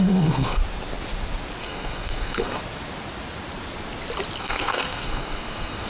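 Hooked crucian carp splashing at the surface while being played on a light float rod, with a cluster of sharp splashes about four and a half seconds in.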